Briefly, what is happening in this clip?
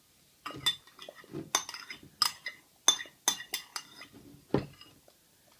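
Metal spoon clinking and scraping against a ceramic bowl.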